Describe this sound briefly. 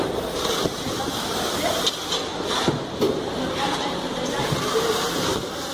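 Semi-automatic carton taping machine running, a steady mechanical noise with frequent short clicks and knocks, with indistinct voices behind it.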